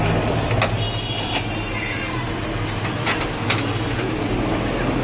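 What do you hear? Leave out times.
Toshiba e-Studio 2309A photocopier running an auto-duplex copy job: a steady low motor hum with a few sharp clicks as sheets are fed and ejected into the output tray.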